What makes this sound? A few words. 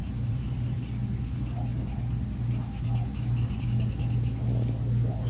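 marker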